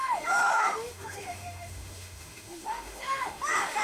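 A group of children's voices shouting together, in two loud bursts: one about half a second in and another near the end, with quieter talk between.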